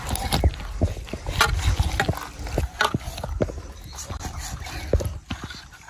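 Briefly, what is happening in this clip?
Large kitchen knife scoring a raw whole chicken on a plastic plate: soft slicing with scattered clicks and taps as the blade meets the plate.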